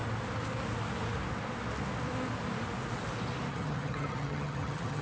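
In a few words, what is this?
honey bee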